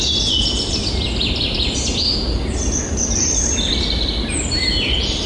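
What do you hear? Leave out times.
A continuous chorus of many birds chirping and singing, with short overlapping calls, over a faint low background rumble.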